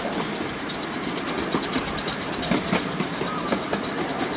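Miniature train passenger cars rolling along the track: a steady rumble with wheels clacking and rattling in irregular knocks.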